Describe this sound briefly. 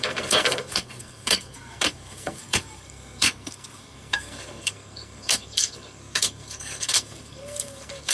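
Sharp wooden knocks as split bamboo slats are handled and fixed into a bamboo wall frame.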